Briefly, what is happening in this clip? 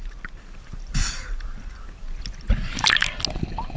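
Seawater sloshing and splashing against a waterproof camera at the surface, with irregular splashes.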